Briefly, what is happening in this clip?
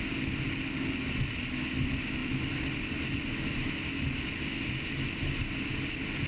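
Mercury-powered Motion Powerboats 43GT catamaran running steadily at high cruising speed: a constant engine tone under loud, ragged wind and water rush.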